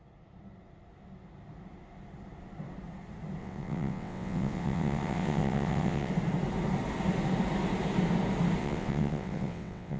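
Nankai 50000 series Rapi:t β limited express electric train passing through a station at speed. Its wheel and rail noise builds up as it approaches, is loudest for several seconds as the cars go by, and fades near the end.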